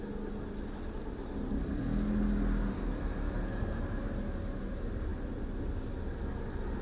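Car engine and tyre rumble heard from inside the cabin as the car creeps forward at low speed, the engine note rising briefly about one and a half seconds in.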